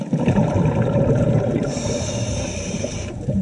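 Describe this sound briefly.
Muffled underwater noise picked up by a diver's camera in its housing: low rumbling and bubbling of exhaled air and water moving past, in long stretches broken by two brief dropouts, with short hissing at times.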